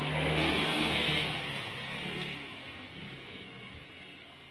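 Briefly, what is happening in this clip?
A motor vehicle passing along the street.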